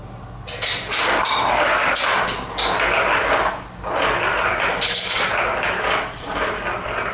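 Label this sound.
cat toy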